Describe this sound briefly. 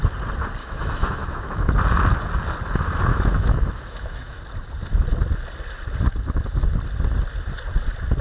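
Wind buffeting the microphone in uneven gusts, with choppy water splashing against the bow of a kayak.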